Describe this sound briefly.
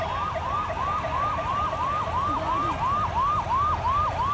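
Siren on a convoy escort vehicle sounding a fast yelp.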